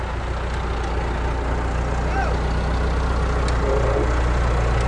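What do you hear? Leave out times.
ITM 285 tractor's diesel engine running as its front loader digs and lifts soil.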